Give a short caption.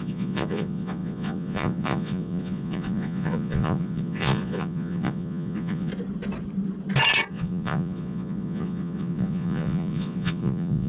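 Scattered metallic clinks, knocks and scrapes of hands-on work around an engine hanging from a shop crane's chain.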